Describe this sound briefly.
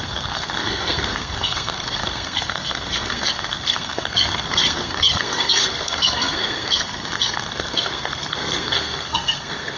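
Small birds chirping, many quick high chirps repeating through the whole stretch, over a faint steady hiss of light drizzle.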